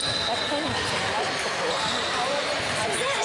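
Indistinct chatter of several voices, echoing in a large sports hall.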